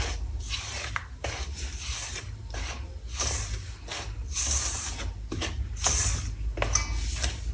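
Silicone spatula scraping and rubbing against a stainless steel mixing bowl in repeated strokes, about two a second, as sifted flour is folded into a beaten egg and sugar batter.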